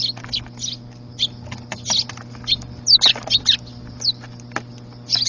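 Eurasian tree sparrows chirping in short, high, irregular calls as they feed, with a quick burst of loud chirps about three seconds in, over a steady low hum.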